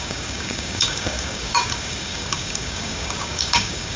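Eating noodles with a metal fork from a glass bowl: quiet chewing broken by a handful of sharp clicks, the loudest pair near the end.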